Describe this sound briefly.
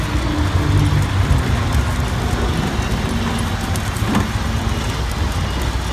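Steady low rumble of a wheelchair rolling along a concrete footpath.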